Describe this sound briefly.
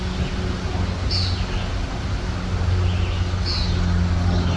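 A lawn mower's small engine running steadily, slowly getting louder.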